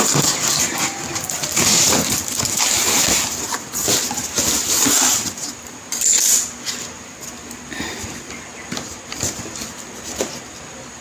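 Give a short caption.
Kitchen knife sawing and scraping through packing tape and cardboard, with rubbing and rustling as the taped box is worked open.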